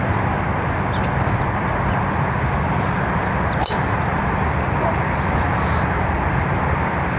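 Golf club striking a teed-up ball once: a single sharp crack about three and a half seconds in, over a faint steady outdoor background.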